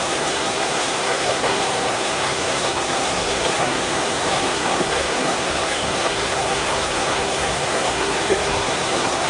well water surge sewer intake1
recorded with Sony PCM-D50, Tascam DAP1 DAT with AT835 stereo mic, or Zoom H2
intake, sewer, surge, water, well